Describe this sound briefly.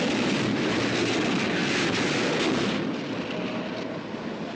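Car engine revving hard while the tyres spin and skid on a dirt lot.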